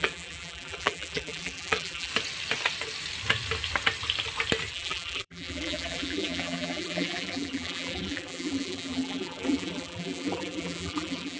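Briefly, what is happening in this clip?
Ground spice paste sizzling as it fries in oil in a wok.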